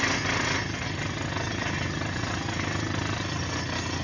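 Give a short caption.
Borewell drilling rig: its engine runs steadily.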